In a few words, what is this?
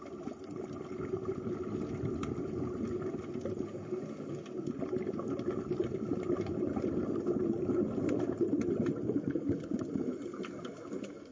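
air bubbles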